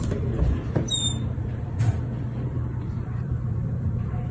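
Steady low hum with a few soft knocks, and one brief high squeak falling in pitch about half a second in.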